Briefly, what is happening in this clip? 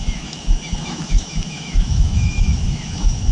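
Outdoor pond-side ambience: an irregular low rumble of wind buffeting the microphone, with faint high chirping and a steady high buzz from birds and insects.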